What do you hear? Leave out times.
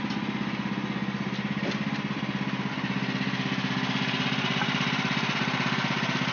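Portable band sawmill's gas engine running under load while the band blade cuts through a log, with a steady rasping hiss over the engine.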